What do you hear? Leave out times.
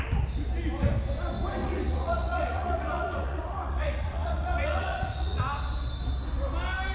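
Basketball game sounds in a large echoing gym: a ball bouncing on the hardwood court, sneakers giving short high squeaks, and players and spectators calling out.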